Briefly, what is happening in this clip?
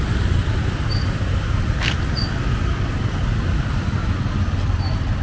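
Dense city traffic with motorbikes and tuk-tuks running close by, heard from within the moving stream as a steady heavy low rumble.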